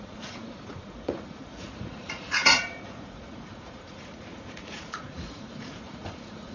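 Forks clinking and scraping against a metal pan while food is eaten from it. Scattered small clicks, with one loud ringing clink about two and a half seconds in.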